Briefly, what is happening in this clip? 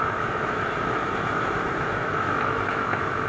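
Mash Cafe Racer 250cc motorcycle engine and exhaust running at road speed, heard from the bike's own onboard camera. A steady note that swells and fades several times.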